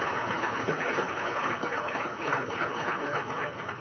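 Audience applause in an old, muffled archival recording: a dense, steady clatter of many hands clapping.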